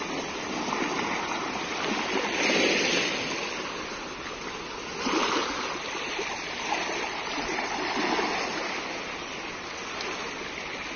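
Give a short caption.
Small sea waves breaking and washing over a rocky shoreline: a continuous rush of surf that swells in several louder surges.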